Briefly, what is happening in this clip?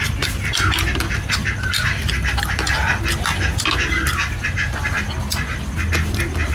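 Irregular clicks and taps of metal forks and spoons against metal trays and mussel shells while eating, a few of them sharper and louder than the rest.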